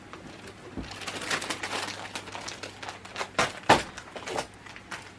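Plastic packaging crinkling and rustling as it is handled, with scattered small crackles and a sharper crack about four seconds in.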